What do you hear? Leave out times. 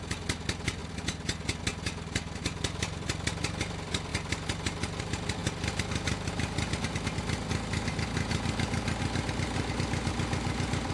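An engine running at a steady idle with a rapid, even chugging.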